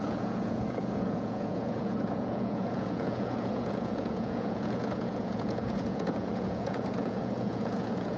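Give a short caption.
Ride-on miniature railroad train running along its track: the cars' wheels on the rails make a steady rumble.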